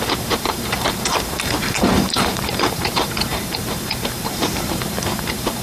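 Takis rolled tortilla chips being chewed loudly with the mouth open: a string of irregular, sharp crunches.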